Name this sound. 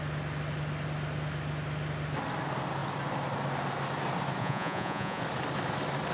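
machinery engine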